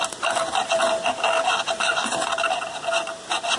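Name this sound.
soldering work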